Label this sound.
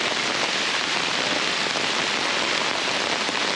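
rain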